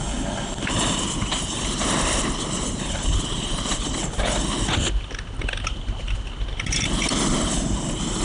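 Tools and metal engine parts clicking, knocking and scraping as the crankcase halves of a Piaggio Si moped engine are worked apart, with one sharp click about six and a half seconds in.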